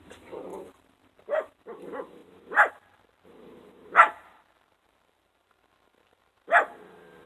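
A dog barking in short single barks, the loudest about three and a half seconds in, then a pause of about two seconds before two more barks near the end.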